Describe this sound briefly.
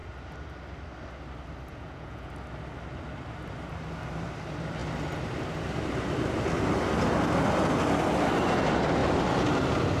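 Snow plow tractors driving past, steel plow blades scraping along the snow-covered road over a steady low engine drone.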